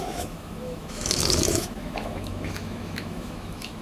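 Person sipping a drink from a mug and swallowing, with a short breathy hiss about one and a half seconds in and faint small mouth clicks.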